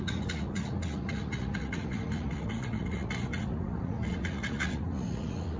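Watercolor paintbrush dabbing short strokes on paper: soft, scratchy brushing, several strokes a second, that stops about four and a half seconds in. A steady low hum runs underneath.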